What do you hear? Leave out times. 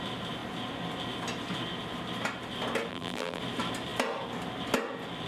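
Angle grinder with a thin cut-off wheel cutting through the rusted sheet-steel fuel tank of a Yamaha RS 100 motorcycle, its whine dipping in pitch as the wheel loads in the cut.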